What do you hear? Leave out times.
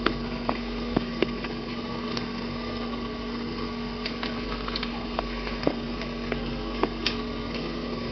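Steady electrical hum with scattered soft clicks and taps from kittens batting and clawing at a dangled rope on a shaggy mat.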